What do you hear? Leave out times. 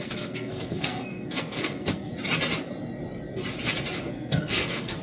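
Light, irregular clicks and rustles of hands handling wooden popsicle sticks and a hot glue gun.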